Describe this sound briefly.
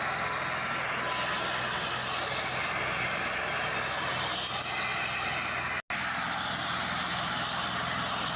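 Diesel farm tractor engines, a Massey Ferguson 385 and an orange Fiat, running hard and steady under heavy load as they haul a loaded sugarcane trolley through soft field soil.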